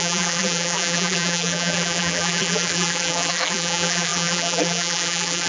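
Carrot halwa sizzling softly in ghee in a steel pan on the stove: a steady low hiss, with one faint click a little past halfway.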